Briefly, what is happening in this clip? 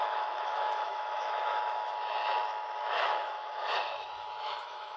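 Emergency Alert System two-tone attention signal, a steady dual tone coming over a Midland emergency weather radio's small speaker.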